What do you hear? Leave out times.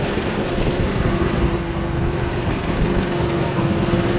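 Go-kart engine heard from the kart's onboard camera, its pitch rising and falling with the throttle through the corners.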